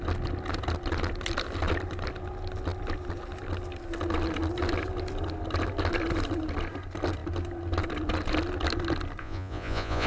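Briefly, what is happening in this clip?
Mountain bike riding down a rough dirt singletrack: constant rattling and clatter of the bike over the trail, with low wind rumble on the microphone.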